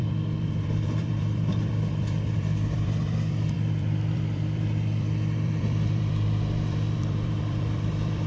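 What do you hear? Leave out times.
Motor grader's diesel engine running, loud and rough.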